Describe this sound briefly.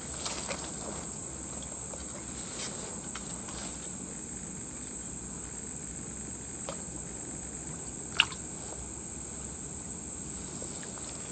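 Steady high-pitched chirring of insects over a quiet waterside background.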